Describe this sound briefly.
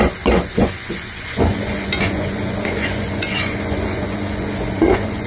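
Eggs, tomatoes and spinach sizzling in a frying pan while a spatula stirs and scrapes through them, with scattered knocks of the spatula against the pan.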